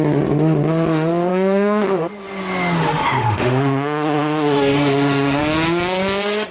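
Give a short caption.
Rally cars at stage speed, engines revving hard, the pitch climbing through each gear and dropping sharply at every shift and lift for braking, one car after another.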